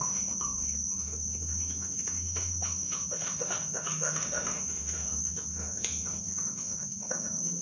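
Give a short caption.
A steady, high-pitched chirring of crickets, under an American Pit Bull Terrier puppy eating a raw meat-and-bone meal from a steel bowl.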